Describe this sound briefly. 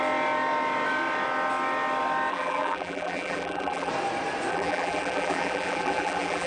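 Model train horn from a locomotive's sound unit, blowing two long multi-note blasts with a short break between them.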